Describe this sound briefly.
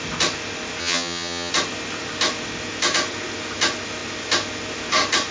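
Apple II Disk II 5.25-inch floppy drive clicking regularly as its head steps from track to track while a game loads from disk.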